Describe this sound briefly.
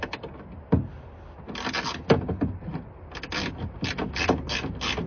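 Hand tools working on bolts inside a car's steel tailgate.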